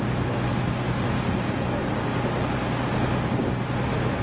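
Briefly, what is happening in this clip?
Boat motor running steadily with an even low hum, under wind and water noise.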